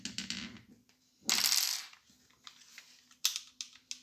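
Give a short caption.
Irregular plastic clicks, taps and handling noise from a 3D-printed magwell being fitted to an airsoft Glock frame and fixed with a small Allen key and screw. A few louder scraping bursts stand out.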